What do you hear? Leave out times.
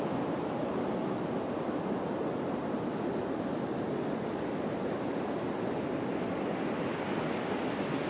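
Steady roar of sea surf breaking on a beach.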